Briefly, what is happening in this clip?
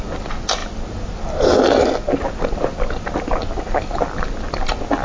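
Close-miked wet eating.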